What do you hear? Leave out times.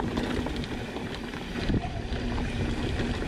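Mountain bike descending a rocky trail at speed: a continuous rumble and rattle of tyres and bike over rock.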